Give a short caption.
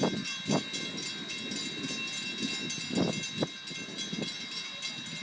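Small steam locomotive (Viscose Company #6) hissing steam steadily, with a series of irregular, heavy exhaust chuffs as it moves slowly along the track.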